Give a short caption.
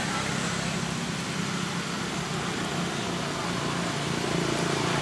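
Steady low engine hum over outdoor background noise.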